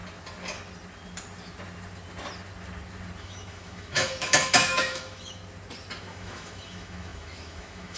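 A short burst of metallic clanking and rattling about halfway through as the MIG welder's gas cylinder is handled on its trolley, over a steady low hum, with a few light ticks around it.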